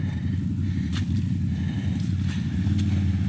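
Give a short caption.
Can-Am ATV engine running with a steady low rumble.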